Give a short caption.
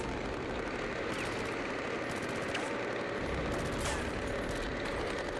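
Battle sounds: dense, continuous gunfire, with many sharp separate shots and booms over a loud, unbroken bed of noise.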